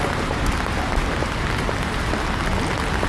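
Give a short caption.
Steady rain falling, an even hiss with individual drops ticking sharply here and there.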